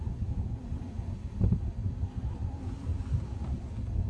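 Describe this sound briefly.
Wind buffeting the microphone.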